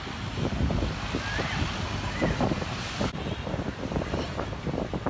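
Wind buffeting the microphone of a moving camera: a loud, uneven, gusty rumble, with faint street sounds beneath. The background hiss changes abruptly about three seconds in.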